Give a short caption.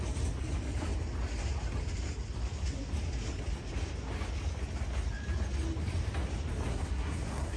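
Freight train's hopper cars rolling past close by: a steady rumble of steel wheels on the rails, with clickety-clack as the wheels cross rail joints.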